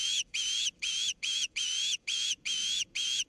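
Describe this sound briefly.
Ospreys calling on the nest.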